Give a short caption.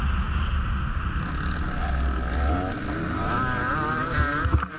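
KTM XC-W 150 two-stroke dirt bike engine under hard throttle, its revs rising and falling as it pulls through the gears.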